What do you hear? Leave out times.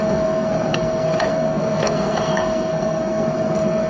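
Open-end wrench clicking and clinking against a drain plug on the underside of a motorcycle engine case: scattered sharp metal clicks.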